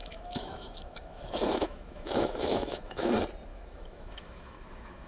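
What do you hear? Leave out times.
Slurping wet wide starch noodles from hot and sour soup.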